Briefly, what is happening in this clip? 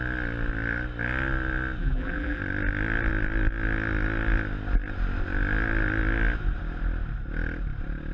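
Honda CRF150F dirt bike's four-stroke single-cylinder engine running under a rider, its revs rising and falling with the throttle, with a knock or two from the bike over rough ground.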